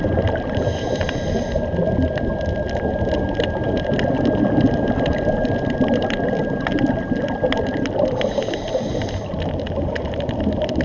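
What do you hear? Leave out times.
Underwater reef sound.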